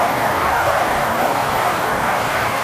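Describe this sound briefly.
A steady, even rushing background noise with a faint low hum underneath and no distinct events.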